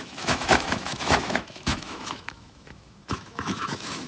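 Packaging and a tool bag being handled during unboxing: scattered clicks, taps and crinkling, with a brief quieter pause a little past halfway.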